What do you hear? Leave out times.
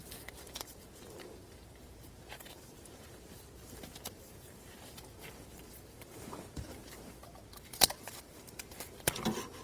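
Gloved hands handling a taped automotive wiring harness: faint rustling of wires and tape.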